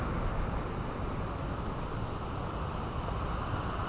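Steady low rushing noise outdoors, even throughout with no distinct knocks or calls.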